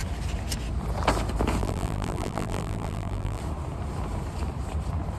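Steady low rumble, with scattered clicks and rustles of handling close to the microphone.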